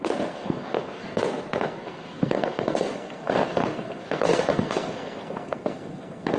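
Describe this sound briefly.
Fireworks and firecrackers going off all around in a continuous run of sharp bangs and pops, some much louder than others.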